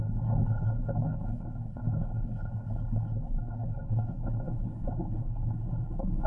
Šiaudiniai, Lithuania, watertower
another watertower in my collection. hopefully this will remain for longer times than metallic ones. this is bricks built, has some antennas on the top. the sounds captured are from metallic parts of the tower: ladder and pipes. geophone recording.